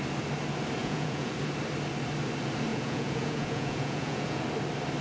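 Toshiba BTD 13R22 horizontal boring machine running with a steady mechanical hum and a constant low drone while its rotary index table turns.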